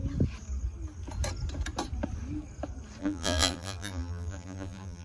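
Serving spoons knocking and scraping against plastic plates and bowls as food is dished out, a scatter of short clicks with a quick cluster a little past the middle.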